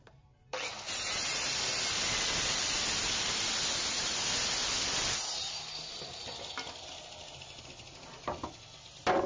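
A small handheld electric cutter machine, a compact circular saw, starts up about a second in and cuts across a wooden plank for about four seconds. It is then switched off and runs down. Two sharp knocks follow near the end, the second very loud and brief.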